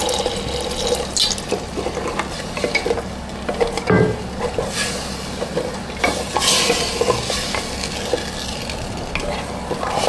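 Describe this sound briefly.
A cooking spoon stirring and scraping food in a pot over the heat.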